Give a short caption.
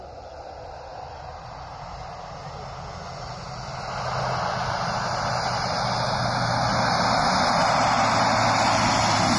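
The twin turboprop engines of a PZL M-28 Skytruck running at high power as it moves along the runway.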